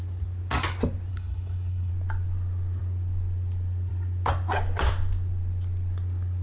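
Clear plastic card case being pried open and its halves handled and set down: short plastic clicks and scrapes in two clusters, about half a second in and again about four and a half seconds in, over a steady low hum.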